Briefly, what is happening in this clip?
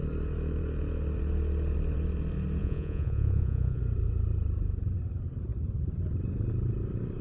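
Yamaha Aerox 155 scooter's single-cylinder four-stroke engine heard from the rider's seat while riding, speeding up and easing off several times as the revs rise and fall.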